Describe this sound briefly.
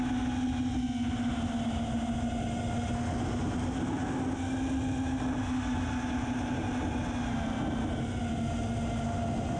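The four iFlight 1750KV brushless motors and 5-inch propellers of an ImpulseRC Apex FPV quadcopter in flight, heard from onboard: a loud, steady buzzing whine whose pitch rises and falls slowly with the throttle, over a low rumble.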